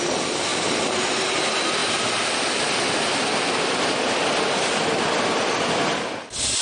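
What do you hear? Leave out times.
A Hanshin 'Jet Car' commuter electric train running and accelerating, with a steady rush of wheel and rail noise.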